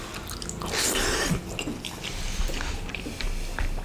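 Close-miked chewing and wet mouth sounds of a person eating rice and mutton curry by hand: many small smacks and clicks, with one louder hissing sound about a second in.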